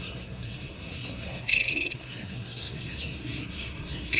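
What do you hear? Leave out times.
Domestic canary calling.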